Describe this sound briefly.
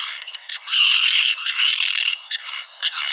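A common tern colony calling: many high, harsh calls overlapping.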